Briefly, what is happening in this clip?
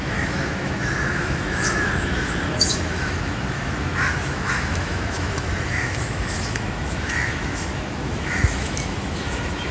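Birds calling over and over in short, separate calls, above a steady low outdoor rumble.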